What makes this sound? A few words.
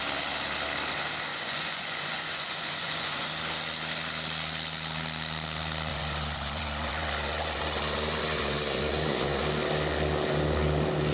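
propeller airplane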